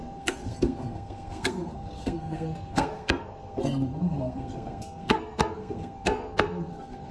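Meat cleaver chopping a roast bird on a thick wooden chopping block: about nine sharp chops, mostly in quick pairs about a third of a second apart.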